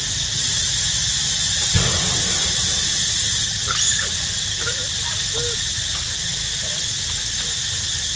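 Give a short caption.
Steady high-pitched drone of insects, likely cicadas, in the forest.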